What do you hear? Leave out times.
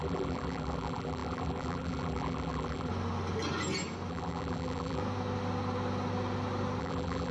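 Tata Hitachi crawler excavator's diesel engine running steadily under hydraulic load, its tone shifting a few times as the boom and tracks work, with a few brief metallic knocks.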